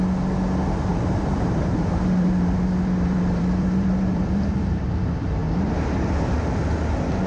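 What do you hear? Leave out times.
Car engine pulling steadily around a racetrack at moderate speed.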